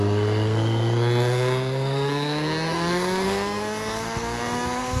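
Turbocharged BMW M42 four-cylinder in an E30 making a full-throttle pull on a roller dyno, its revs climbing steadily without a break, with a high whine rising alongside. The engine lets off abruptly right at the end.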